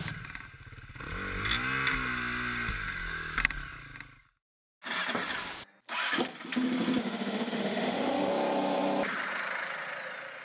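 Motorcycle engine revving up and back down. After a short gap of silence it bursts into life again, holds a steady pitch for a couple of seconds, then fades out.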